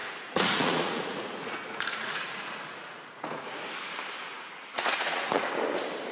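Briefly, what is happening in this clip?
Hockey sticks and pucks striking during a goalie drill: about six sharp cracks, each ringing out in the long echo of an ice arena.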